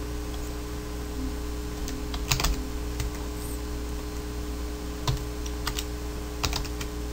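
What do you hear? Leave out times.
Typing on a computer keyboard: irregular bursts of keystrokes with pauses between them, over a steady low electrical hum.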